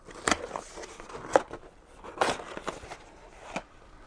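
Cardboard box and foam packing insert being handled and pulled out: a few short scattered rustles and knocks.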